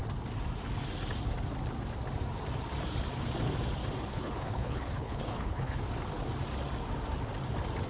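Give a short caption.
Road noise inside a small car driving on a motorway in rain, heard through the dashcam: a steady low rumble of tyres and engine under the hiss of rain and spray, with rain hitting the windscreen.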